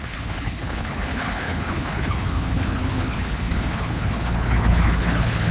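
A vehicle driving past, its tyre and engine noise swelling steadily to a peak about five seconds in, with a low engine hum underneath.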